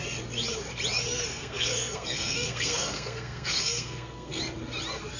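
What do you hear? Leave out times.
Axial SCX24 Deadbolt micro RC crawler's electric motor and gears whining in about eight short throttle bursts, the pitch rising and falling with each burst as it drives over carpet.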